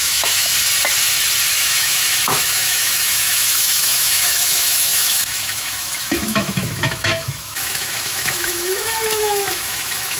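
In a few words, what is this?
frying meat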